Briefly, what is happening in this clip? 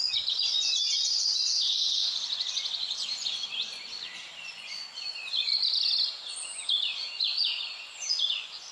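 Several small songbirds chirping and singing in a steady chorus of short high calls.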